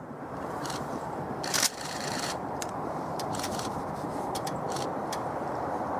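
A train running past: a steady rumble of wheels on rail, with scattered sharp clicks and a brief knocking about one and a half seconds in.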